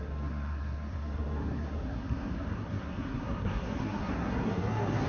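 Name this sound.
traffic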